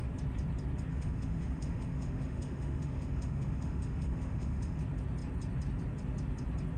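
Seiko 61RW hand-wound pocket watch (6110 movement) ticking steadily with its case back off, about six quick ticks a second: the movement is running.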